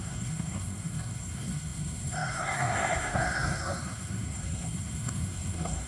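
A single loud call about two seconds long, starting a couple of seconds in, over a steady low hum.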